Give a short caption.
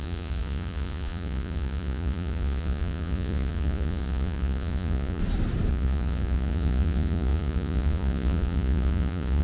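Rain-swollen stream rushing, a steady roar with a deep rumble that grows gradually louder.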